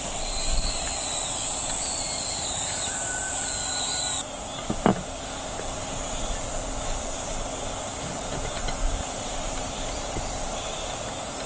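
Outdoor summer ambience dominated by a steady, high-pitched insect drone, with a few brief high chirps. The drone drops off suddenly about four and a half seconds in and carries on more faintly after that.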